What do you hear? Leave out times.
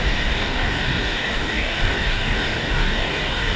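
Mountain stream rushing steadily, an even hiss of running water with no breaks.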